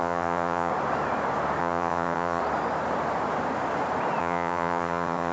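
Steady outdoor background noise with two faint, short chirps, one about half a second in and one near the end.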